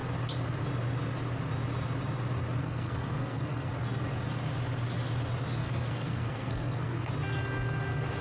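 Cassava fritters frying in hot oil in a wok: a steady sizzle with a few small pops, over a steady low hum.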